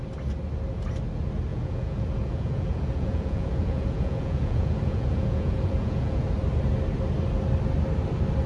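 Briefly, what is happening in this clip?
Steady in-cockpit noise of an Airbus A320 on final approach: a rushing roar of air and engines, heaviest in the low range, with a steady hum underneath.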